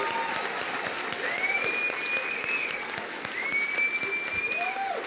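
Audience applauding at an awards ceremony, a dense patter of clapping that eases slightly near the end. Two long high tones sound over the clapping in the middle.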